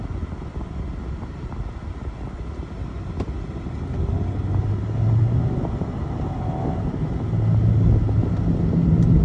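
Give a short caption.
Cadillac's engine and road noise heard from inside the cabin, a steady low rumble that grows louder.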